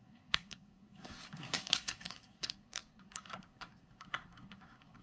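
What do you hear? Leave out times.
Plastic LEGO pieces clicking and clacking as the jointed bandolier strap of bricks is handled and fitted onto the LEGO Chewbacca model, in irregular clusters of quick clicks.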